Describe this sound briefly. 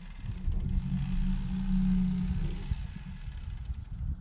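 An engine running steadily at a constant low pitch, under a broad hiss.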